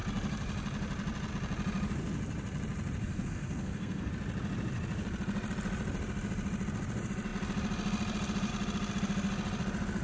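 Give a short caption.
Small outboard motor on an inflatable dinghy running steadily at low trolling speed.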